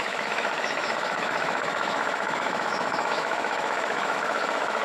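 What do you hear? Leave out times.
Open-air ambience by a pond: a steady hiss-like background with scattered short bird chirps.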